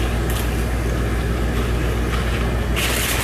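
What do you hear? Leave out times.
Small plastic zipper bag crinkling and rustling as it is handled.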